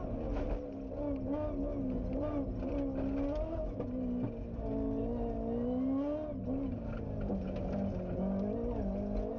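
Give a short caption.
Aston Martin Vantage rally car's engine heard from inside the cabin, revving hard under full load: its pitch climbs and drops over and over through gear changes and lifts for corners, with a few short dips where the revs fall away.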